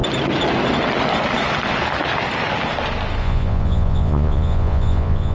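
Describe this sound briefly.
Four-wheel-drive towing a caravan on a gravel track.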